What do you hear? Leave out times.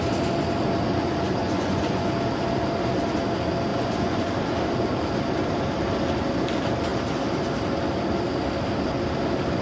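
Boeing 787-9 cabin noise from the turbofan engines during taxi.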